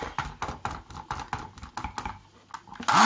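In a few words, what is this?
stick blender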